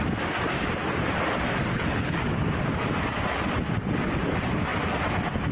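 Boat engines running under way, with wind buffeting the microphone and water rushing in a churning wake; a loud, steady rumble.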